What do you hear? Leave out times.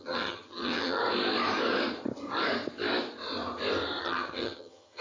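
Young piglets, about two and a half months old, grunting and squealing in a pen: a run of short, noisy calls from several animals.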